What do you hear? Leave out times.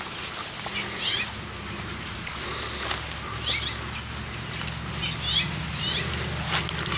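Puppies playing and tussling in grass, giving short high squeaks and yips scattered throughout, over a low steady hum.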